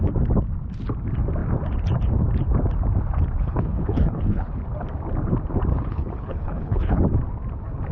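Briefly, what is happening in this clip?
Wind rumbling on the microphone, with scattered splashes of a kayak paddle dipping into the water.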